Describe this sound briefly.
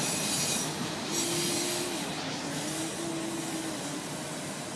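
Freight train of autorack cars rolling past close by: a steady rush of steel wheels on rail.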